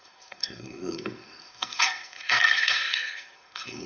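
Sharp metallic clicks and clinks from handling a small brass lock cylinder and circlip pliers while taking the lock apart, loudest a couple of seconds in.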